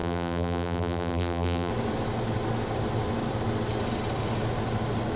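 Steady hum and hiss of room ventilation, with a few faint clicks about a second in and again near the middle.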